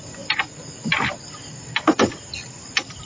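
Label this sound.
fishing net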